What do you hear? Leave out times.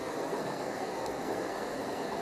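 Shallow stream rushing steadily over rocks.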